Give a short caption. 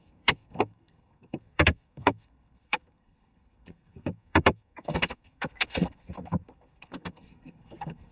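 Irregular wooden knocks and clatter as Sapele slats and rails are fitted onto domino tenons and tapped home with a hammer, with metallic clinks from the sash clamps being handled.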